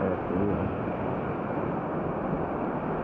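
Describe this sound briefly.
Shallow mountain river rushing over rocks: a steady wash of flowing water.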